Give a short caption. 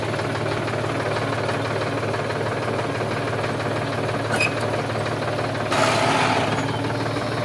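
Sonalika tractor's diesel engine idling with a steady knocking clatter.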